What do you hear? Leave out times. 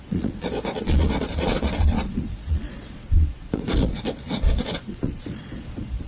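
Pastel pencil scratching over textured paper in faint stretches of quick shading strokes, with short pauses between them and a few soft knocks.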